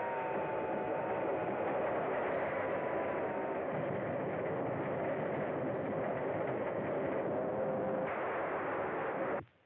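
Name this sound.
steam train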